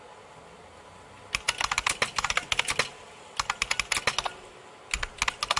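Typing on a computer keyboard: three quick runs of keystrokes with short pauses between them, beginning about one and a half seconds in.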